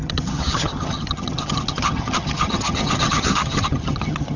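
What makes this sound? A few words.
fishing reel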